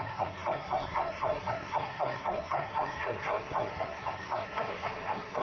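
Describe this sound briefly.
A Renfe class 465 Civia electric commuter train approaching, heard as a run of short clicks, often in pairs, that grow louder and more frequent as it nears, over a low steady background.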